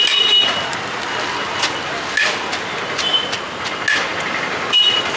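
Steel serving spoon clinking sharply against the rim of a large aluminium biryani pot a few times as rice is scooped out. Short, high vehicle-horn beeps sound in the street, the loudest just at the start and others in the middle and near the end.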